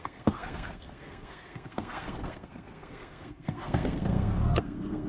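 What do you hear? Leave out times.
Tohatsu 20 hp tiller outboard being pull-started.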